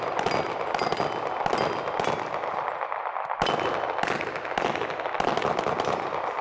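Handguns fired rapidly by two competitors at steel plates: about ten shots, roughly two a second with a short pause around two and a half seconds in, with the ring of bullets hitting the steel plates over a steady echoing din.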